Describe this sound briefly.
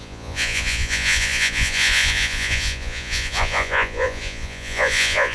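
Dog barking.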